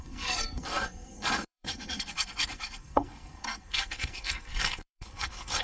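Knife blade scraping the scales and skin of a skipjack tuna on a wooden cutting board, in many short, irregular scraping strokes. The sound cuts out abruptly twice.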